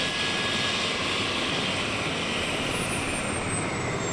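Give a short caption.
Eurocopter EC135T3 helicopter running on the ground with its main rotor turning: a steady rotor and turbine noise with a held whine.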